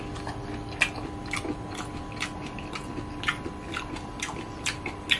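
A person chewing a mouthful of pork curry and rice, the mouth giving irregular soft wet clicks, about two a second.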